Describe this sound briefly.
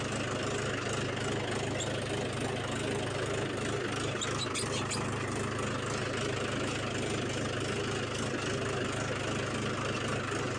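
Tractor diesel engine running steadily as the tractor drives along at low speed.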